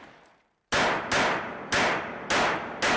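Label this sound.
gunshot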